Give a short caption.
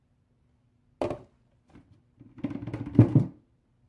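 Plastic containers and utensils handled on a tabletop.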